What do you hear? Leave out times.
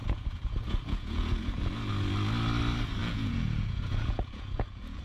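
Honda CRF450 motocross bike's single-cylinder four-stroke engine revving up and falling off again and again under hard throttle.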